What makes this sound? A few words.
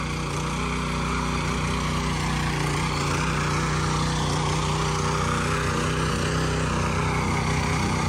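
rotary tiller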